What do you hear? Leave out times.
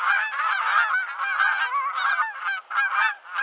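A flock of geese honking continuously, many calls overlapping into a dense chorus.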